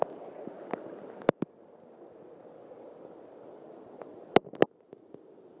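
Steady wash of heavy rain and floodwater runoff, with a few sharp clicks; the loudest come in a pair about one and a half seconds in and another pair about four and a half seconds in.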